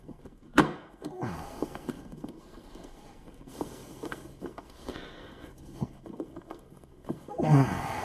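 Gloved hands handling the plastic fuel-line quick-connect fitting and clip on an outboard's inline fuel filter: scattered plastic clicks and glove rustling, with one sharp click about half a second in and a louder stretch of rustling near the end.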